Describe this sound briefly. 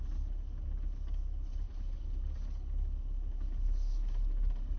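Jeep driving off-road.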